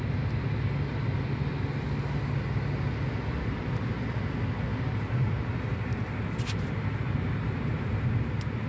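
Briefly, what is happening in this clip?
Steady cabin road noise of a car driving at highway speed on wet pavement.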